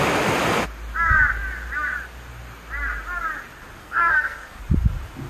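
Mountain stream rushing over rocks, cut off abruptly about half a second in. Then a bird gives short, hoarse calls about six times, with a couple of low thumps near the end.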